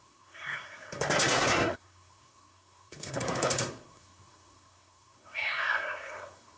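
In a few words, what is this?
cat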